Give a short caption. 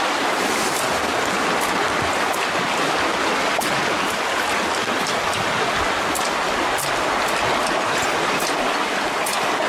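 River current running steadily.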